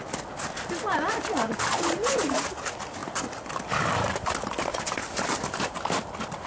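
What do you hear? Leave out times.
Welsh ponies' hoofbeats, a steady patter of many hoof strikes as they move about.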